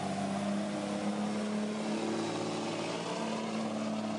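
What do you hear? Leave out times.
Semi truck's Detroit Diesel engine running hard under full load as it drags a weight-transfer pulling sled, its pitch rising and dipping several times.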